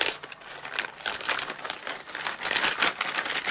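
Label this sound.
plastic bag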